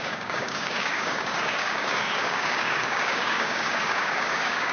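Audience applauding: dense, even clapping from a large seated crowd, beginning to thin out near the end.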